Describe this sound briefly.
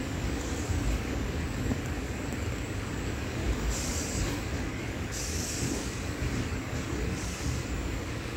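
Indian Railways passenger train running through a station, heard from on board: a steady rumble of wheels on the rails and carriage noise.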